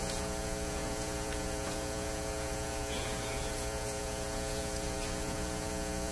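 Steady electrical mains hum: a stack of unchanging tones that holds level throughout.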